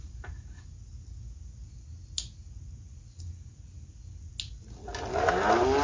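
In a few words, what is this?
electric motor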